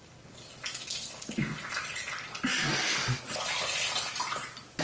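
Milk being poured from a glass measuring cup into a bowl of dry pancake mix: a splashing trickle that builds to its strongest around the middle and stops near the end.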